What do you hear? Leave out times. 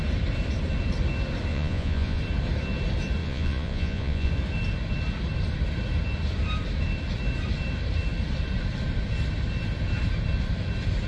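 A CSX freight train of open hopper cars rolling steadily past, with a deep rumble of wheels on rail.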